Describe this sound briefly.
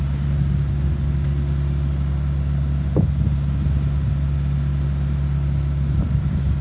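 2008 Doosan DX55 midi excavator's diesel engine running steadily while the machine slews and works its arm, with a few brief knocks along the way.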